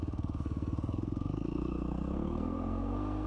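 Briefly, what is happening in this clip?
Yamaha WR450F single-cylinder four-stroke dirt bike engine running under way on a trail, its revs climbing and dropping several times as it accelerates and shifts.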